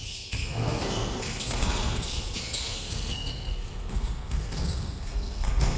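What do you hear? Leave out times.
Basketball game on a wooden gym floor: the ball bouncing as it is dribbled and sneakers squeaking in short, high chirps as players run and cut.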